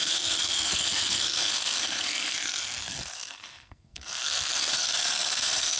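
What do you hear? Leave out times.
Electric drill spinning a paint-mixer paddle through a bucket of soapy water, with a wavering motor whine over a churning noise.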